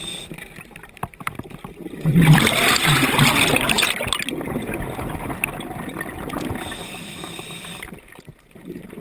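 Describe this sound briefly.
Scuba breathing heard underwater.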